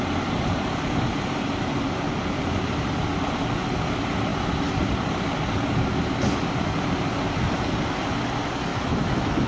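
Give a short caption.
Pierce Arrow XT fire engine's diesel idling steadily in the open station bay, a constant running sound with a low steady hum, before it pulls out.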